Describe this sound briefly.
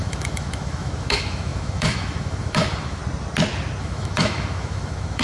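Hammer blows on a felling wedge driven into the cut at the base of a poplar.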